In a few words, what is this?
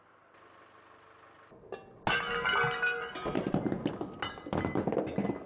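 ceramic figurine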